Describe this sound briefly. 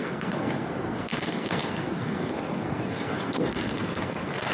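Clear plastic zip-top bag crinkling and moss rustling as the moss is pressed into the bag by hand, in short faint bursts.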